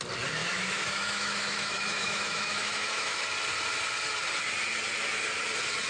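Countertop blender with a glass jar switched on about a third of half a second in, its motor spinning up and then running steadily as it blends a thick mix of mayonnaise, yogurt and cilantro.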